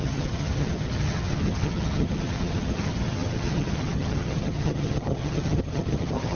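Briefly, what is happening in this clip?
Steady rushing noise of the American Falls and Bridal Veil Falls pouring onto the rocks, mixed with heavy wind buffeting on the microphone.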